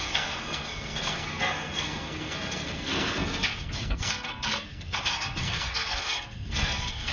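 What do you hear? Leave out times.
Metal A-frame ladder stands being dragged and set up, with irregular clanks and knocks as the frames hit each other and the ground.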